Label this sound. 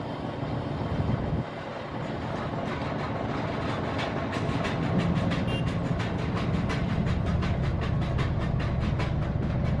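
steam train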